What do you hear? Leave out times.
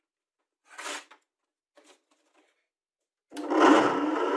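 A kitchen knife slicing through a sheet of paper in about six short strokes, a test of the blade's edge.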